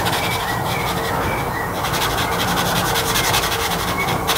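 Pen drawing on sketchbook paper: faint rubbing strokes of the nib across the page.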